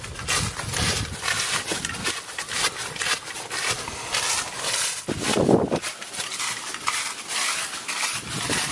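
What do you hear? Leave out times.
Footsteps crunching through thick dry fallen leaves on a forest trail, at a steady walking pace.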